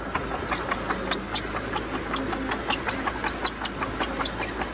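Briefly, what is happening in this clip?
Diesel engine of heavy earthmoving machinery running steadily, with many small knocks and rattles throughout.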